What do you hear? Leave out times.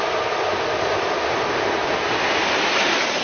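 Pafawag EU07 electric locomotive and its InterCity passenger coaches passing at speed. The sound builds to a loud rumble as the train approaches.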